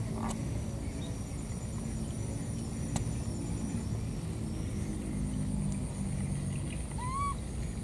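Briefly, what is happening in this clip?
Outdoor woodland ambience: a steady high-pitched buzz over a low rumble.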